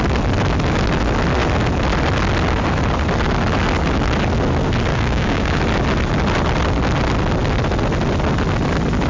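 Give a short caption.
Loud, constant wind rumble on the microphone over the steady drone of a motorboat's engine under way.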